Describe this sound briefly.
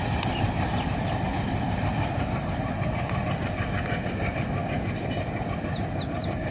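Distant rumble of a train hauled by a WDM3A ALCO diesel locomotive running across a long river bridge, steady and slowly fading.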